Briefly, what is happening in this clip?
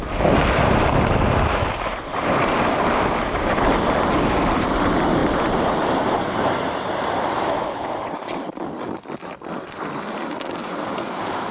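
Wind buffeting the microphone of a camera moving fast down a groomed ski slope, with the hiss and scrape of edges sliding over packed snow.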